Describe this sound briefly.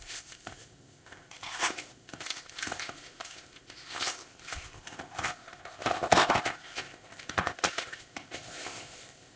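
Foil wrappers of Panini Mosaic football card packs crinkling and tearing as they are handled and ripped open, in irregular bursts.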